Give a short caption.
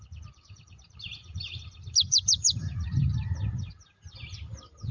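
Cinereous tit (gelatik batu) singing.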